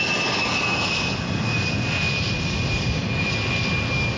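A-10 Warthog's twin turbofan engines in flight: a steady high-pitched whine, slowly falling in pitch, over a rushing engine rumble. The sound drops away sharply near the end.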